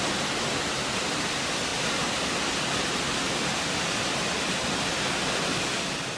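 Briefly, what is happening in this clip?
Steady rushing of a 110-foot waterfall plunging into its pool.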